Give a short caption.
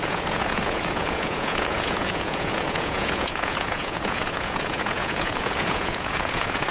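Heavy rain falling steadily on a tent's fly, heard from inside the tent, with a few brief clicks.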